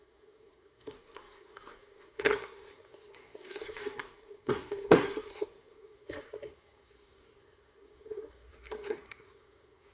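Handling of a plastic Einhell 18 V power-tool battery pack and its cardboard box: a string of knocks and clicks with rustling between them. The loudest knock comes about four and a half seconds in, and there is a last cluster of rustling and clicks near the end.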